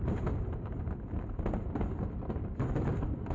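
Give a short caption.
Fireworks display in full flow: aerial shells bursting in rapid, overlapping bangs and crackles with no let-up.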